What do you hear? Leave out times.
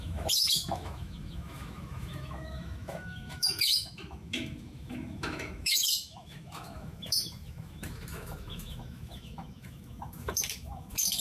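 Lovebirds giving short, shrill, high-pitched chirps, about seven of them spread irregularly, a few in quick pairs.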